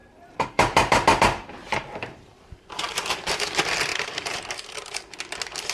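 A quick run of about six sharp clicks, then steady plastic crinkling as a bag of cheese is handled and opened.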